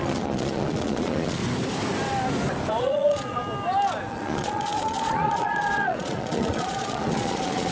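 Steady rush of wind and surf on the microphone, with several people whooping and yelling in long, rising and falling calls from about two and a half seconds in as a surfer rides a huge barrelling wave.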